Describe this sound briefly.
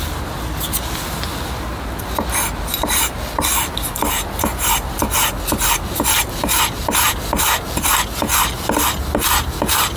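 Large knife chopping red chili pepper on a wooden cutting board.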